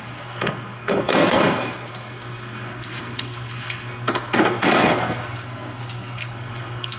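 Sheet-metal parts knocking and rattling as a galvanized steel firewall is set in place against an aluminium fuselage: two clusters of clatter, about one and a half seconds in and about four and a half seconds in, over a faint low hum.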